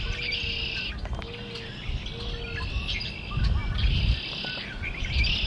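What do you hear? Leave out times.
Blackbirds singing and chattering in a dense, continuous chorus, phrase after phrase with only brief gaps.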